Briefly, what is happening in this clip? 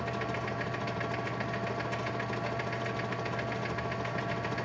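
Metal lathe running under power with its motor and gear train humming and whining steadily while single-point cutting a 9 TPI stub thread on an O1 tool-steel rod.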